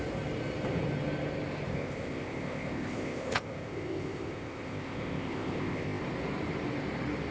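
Bengaluru Namma Metro train standing at the platform, a steady hum and rumble with a few faint steady tones running through it. A single sharp click about three and a half seconds in.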